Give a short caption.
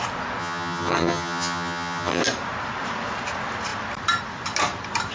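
A wrench and loose bolt hardware clinking against metal as a bolt is undone from the rectifier's mounting plate inside a MIG welder. About half a dozen short, sharp metal clicks come at uneven intervals.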